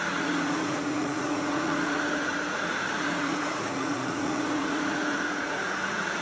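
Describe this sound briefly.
1983/84 Hoover Sovereign single-speed upright vacuum cleaner running on carpet.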